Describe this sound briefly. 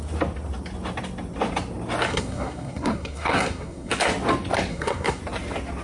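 Plastic snaps and clips of a Mercedes Sprinter's front grille being worked loose by hand.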